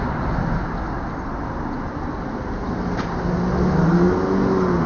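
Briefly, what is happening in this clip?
Steady road traffic noise from cars running along a city street.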